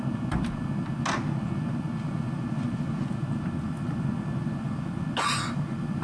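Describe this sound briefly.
Steady low hum with a few short, sharp clacks and knocks.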